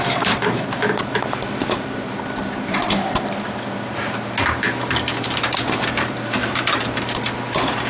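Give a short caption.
Computer keyboard being typed on in irregular bursts of clicks, over a low steady hum.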